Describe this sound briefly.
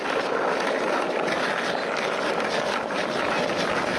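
Skateboard rolling over stone paving slabs: a steady wheel rumble broken by frequent sharp clicks.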